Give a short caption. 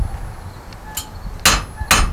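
A blacksmith's hand hammer striking a horseshoe held in tongs on an anvil: about seven ringing metal blows at an uneven pace, one of them lighter.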